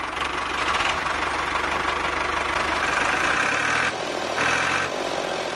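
Tractor-style engine running steadily, its note changing about three and a half seconds in.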